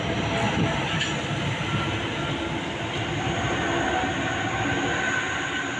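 Two electric passenger trains running past along a station platform at the same time, a steady rumble of wheels on rail that eases slightly near the end.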